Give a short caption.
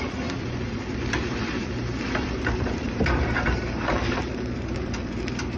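A spatula knocking and pressing against a stainless steel frying pan as a grilled cheese sandwich cooks: a few short sharp clicks.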